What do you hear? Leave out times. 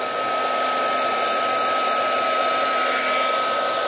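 Small handheld craft heat gun running steadily, blowing air onto wet alcohol ink on paper, with a constant high whine over the rush of air.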